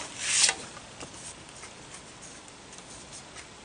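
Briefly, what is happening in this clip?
Paper CD booklet being worked out of a plastic CD case by hand.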